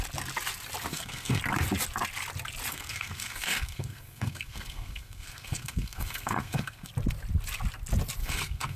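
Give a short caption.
Freshly caught squid in a foam cooler box, making irregular wet splashes and squelches as they are handled, over a low steady rumble.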